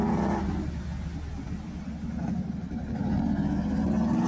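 Can-Am ATV engine revving as it drives through muddy water close by, then fading about a second in as it moves off; a second Can-Am ATV's engine grows louder near the end as it approaches through the water.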